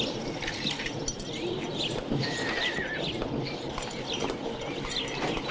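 Birds chirping outdoors: short, high, downward chirps repeating every half second or so, with a brief warbled whistle in the middle, over a steady background hiss.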